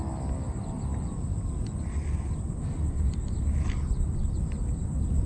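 Pond-side outdoor ambience: a steady high-pitched insect drone over a constant low rumble, with a few faint clicks.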